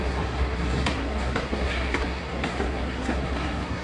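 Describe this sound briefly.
Freight cars rolling past with a heavy low rumble.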